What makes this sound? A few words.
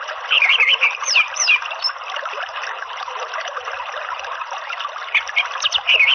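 thrush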